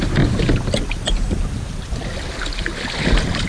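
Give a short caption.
Plastic sit-on-top kayak being beached and handled in shallow water: the hull scraping and knocking, gear and paddle clattering on the deck, and water splashing around it, with many sharp knocks and clicks through it.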